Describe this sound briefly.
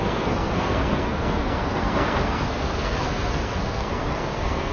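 Ocean surf washing and breaking at the water's edge, swelling louder now and then, with wind noise on the microphone.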